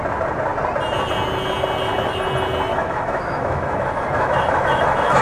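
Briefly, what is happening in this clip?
Busy city street traffic: a steady mix of car and scooter engines.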